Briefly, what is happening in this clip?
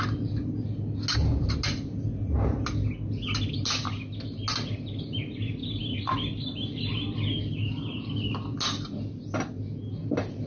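Scattered sharp clicks and clacks of small metal parts of a dismantled motorcycle starter motor being handled and set down.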